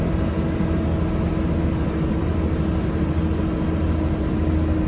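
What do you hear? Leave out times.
Volvo B7TL double-decker bus driving at a steady speed, heard from inside on the upper deck.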